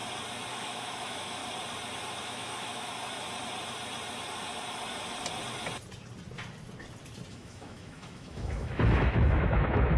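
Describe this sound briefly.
Thunderstorm: a steady hiss of rain.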